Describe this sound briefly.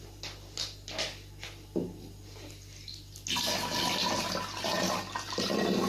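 Water poured from a filter pitcher into a plastic SodaStream carbonating bottle.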